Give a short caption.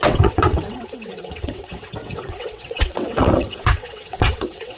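Machete striking a green bamboo culm: repeated sharp knocks.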